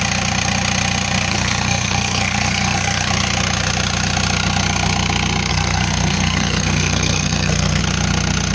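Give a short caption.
Isuzu 4JA1 four-cylinder diesel engine, out of the vehicle, running steadily.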